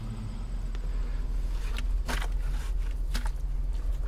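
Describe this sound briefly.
Bare hands scraping and digging into wet, muddy privy soil, with irregular scrapes and crumbling dirt, over a low steady hum.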